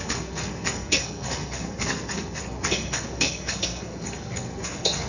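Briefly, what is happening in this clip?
Kitchen utensils clicking and scraping against frying pans and dishes while meat is stirred in the pans.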